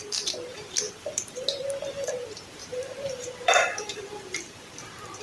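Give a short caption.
Hands rubbing chermoula marinade into a whole raw fish on a ceramic plate: faint, scattered small clicks and handling sounds, with a few sharper clinks against the dishes.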